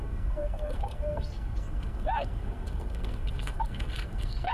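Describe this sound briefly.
Whooper swans calling on the water.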